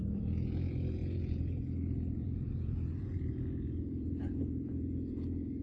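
A steady low rumbling hum with a few faint clicks, and a faint higher hiss in the first couple of seconds.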